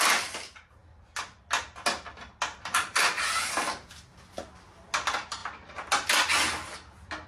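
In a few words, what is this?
power driver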